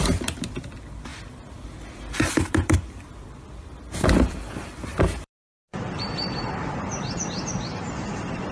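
A plastic swing-top kitchen bin knocking and clattering several times as a cat pushes through the lid into it. After a cut there is a steady outdoor background with a few short, high bird chirps.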